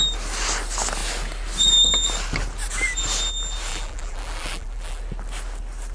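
Three high, steady whistle-like tones, each about half a second long: one at the start, one one and a half seconds in and a fainter one about three seconds in. Under them are faint footsteps.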